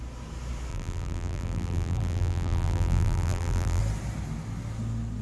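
Street traffic: a steady low engine drone, swelling as a vehicle passes close about two and a half to three and a half seconds in, then easing off.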